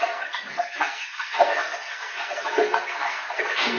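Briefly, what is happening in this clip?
Water poured slowly into a ceramic Indian squat toilet pan, running down the bowl into its P-trap, which is blocked with cement debris.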